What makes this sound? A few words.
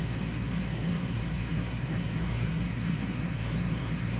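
pump engine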